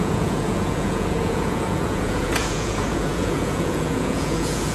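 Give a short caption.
Candy-factory machinery, a dough mixer among it, running with a steady mechanical hum and a few constant whining tones.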